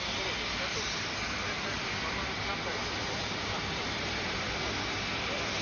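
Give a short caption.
Aircraft engine running steadily: an even rumble with a steady high whine over it.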